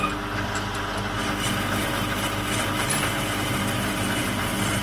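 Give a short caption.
Clicks and knocks of a mini lathe's three-jaw chuck being turned by hand and tightened with its chuck key.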